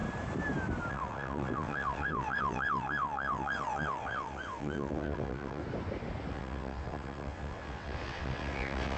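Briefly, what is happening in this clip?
Jet engines of an Asiana Airlines Airbus A350 on landing.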